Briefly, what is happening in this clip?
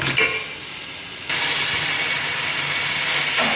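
A spatula scrapes and knocks against a metal pot a few times.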